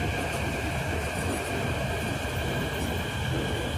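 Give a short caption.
Steady mechanical rumble of a metro station, heard while riding an escalator.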